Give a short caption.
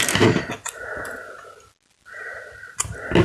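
Small pliers squeezing and bending a folded piece of aluminium coffee capsule flat.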